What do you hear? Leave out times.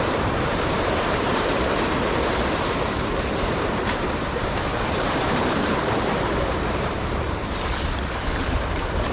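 Small waves surging and washing over rocks just below, with wind on the microphone.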